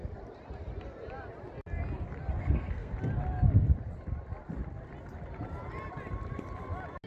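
Unintelligible chatter of many people at a distance in the open air, with a louder low rumble about halfway through. The sound cuts out completely for an instant twice, about one and a half seconds in and near the end.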